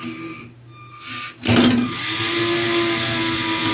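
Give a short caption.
Electric motors and plastic gearing of a LEGO Spike ball contraption running.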